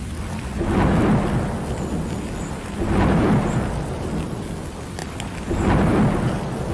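Steady rain under a low, continuous rumble of thunder, with three louder swells of thunder about one, three and six seconds in.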